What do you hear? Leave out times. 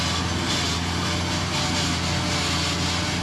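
Takakita SMB1000 tracked rice harvester-baler running steadily as it cuts through a standing crop: a constant engine and machinery drone with no change in pitch.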